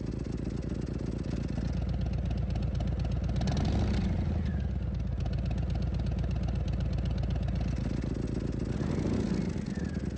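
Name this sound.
motorcycle engine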